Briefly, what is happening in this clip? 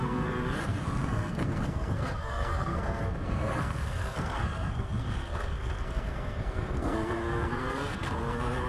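KTM 125 SX two-stroke motocross engine, heard from the rider's helmet camera, revving hard and falling off again and again as it accelerates, shifts and slows for corners. Wind rushes on the microphone throughout.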